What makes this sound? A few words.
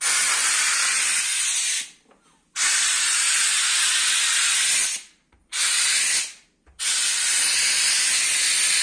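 steam cleaner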